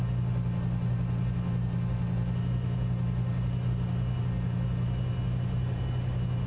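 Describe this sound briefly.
After a few clicks and a loud thump.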